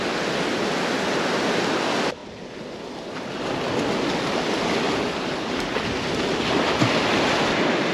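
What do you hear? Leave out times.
Small waves breaking and washing up a sandy shore, a steady rushing surf mixed with wind on the microphone.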